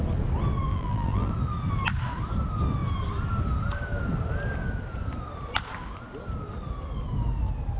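A siren wailing, its pitch swept up and down in quick repeated cycles and then falling in one long glide, over a steady low rumble. A baseball bat strikes a ball three times with sharp cracks, the loudest sounds.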